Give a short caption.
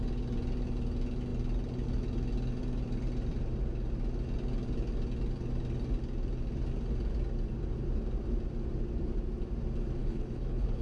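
A 1969 GMC 2500 pickup's inline-six engine running steadily at cruising speed, with road rumble, heard from inside the cab.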